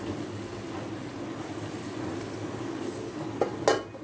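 Steady low rushing noise of the pot of potatoes and cauliflower cooking on the stove. Near the end, a steel lid clanks as it is set onto the pot.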